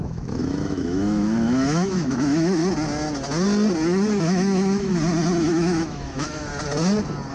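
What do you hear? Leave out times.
Single-cylinder two-stroke engine of a KTM 150 SX motocross bike, revving hard and repeatedly. Its pitch climbs on the throttle and falls back between pulls, with the throttle briefly shut off a few times.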